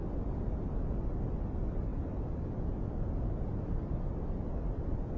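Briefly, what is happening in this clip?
Steady brown noise: an even, deep hiss, strongest in the bass and thinning out toward the highs, with no events or changes.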